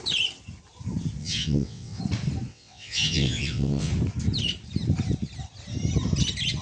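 A flock of domestic pigeons flapping their wings in repeated flurries as they land and jostle over scattered grain, with a brief lull about two and a half seconds in. Short high-pitched sounds come now and then over the fluttering.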